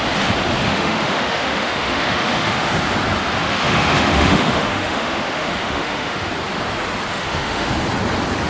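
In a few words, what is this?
ocean waves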